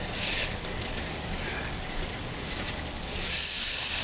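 Inside the cab of a Volvo 730 semi truck on the move: a low, steady engine and road rumble, with a brief faint hiss about half a second in and a louder hiss near the end.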